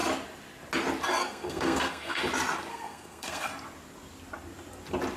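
A steel spoon scraping through thick, sticky jaggery-and-coconut mixture in a steel kadai, in about four short rasping scrapes with metal-on-metal clinks, then two fainter ones near the end. The mixture is cooked to its setting consistency and is being scraped out of the pan.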